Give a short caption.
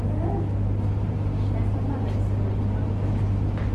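A steady low hum with faint, indistinct voices of people in the background and a few light clicks.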